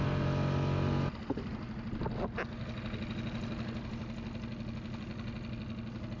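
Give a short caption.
Small boat's outboard motor running under way with a steady, strongly pitched hum.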